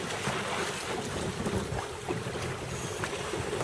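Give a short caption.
Wind buffeting the microphone over choppy open water, with water lapping and small scattered ticks.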